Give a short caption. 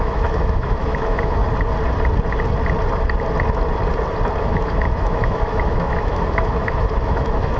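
Steady wind and rolling noise of a bicycle riding on an asphalt path at about 28 km/h, picked up by a handlebar-mounted camera, with a steady hum and scattered light ticks over it.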